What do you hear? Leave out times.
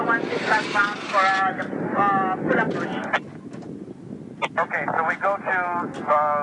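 Air traffic control radio transmissions.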